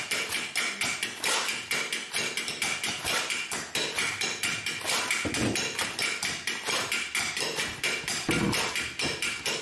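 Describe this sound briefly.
Found-object percussion played by a small group: sticks tapping quickly on plastic tubes.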